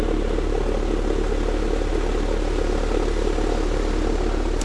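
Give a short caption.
Outdoor AC condenser unit running with a steady hum from its fan and compressor.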